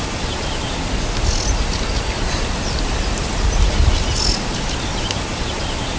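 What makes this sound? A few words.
insects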